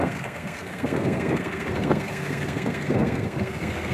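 A fishing boat's engine running steadily, with water washing against the hull and wind on the microphone.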